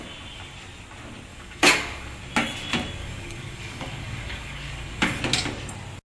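Metal ladle clinking against the pot while stirring thick milk payasam: a few light, irregular clicks, the sharpest about one and a half seconds in.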